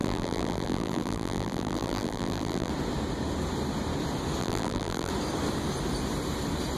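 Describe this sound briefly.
Indian Railways BOXN open freight wagons rolling past on the adjacent track: a steady, loud noise of steel wheels on rail that keeps an even level throughout.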